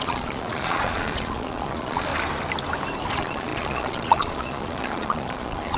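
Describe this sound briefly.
Small lake waves lapping and splashing irregularly against the shore.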